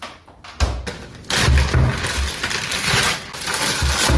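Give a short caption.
Plastic bag crinkling and rustling in bursts as a frozen rolled chicken döner is worked out of it.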